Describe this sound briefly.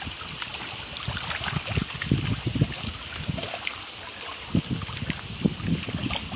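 Water splashing and lapping against the rocky shore as a hooked fish thrashes at the water's edge, with many small irregular splashes.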